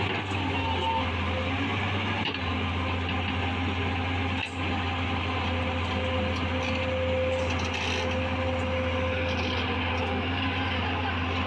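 L&T Komatsu PC200 hydraulic excavator's diesel engine running steadily under load while the machine swings and digs into soil. There are a couple of short knocks, and a thin whine holds for a few seconds about halfway through.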